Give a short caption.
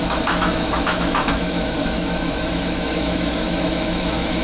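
Steady hum of a wall-mounted air conditioner in a small room.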